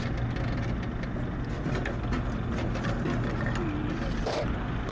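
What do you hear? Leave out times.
Scattered metal clanks and knocks as an air-conditioner's rotary compressor is handled and worked free of its mounting base, over a steady low hum.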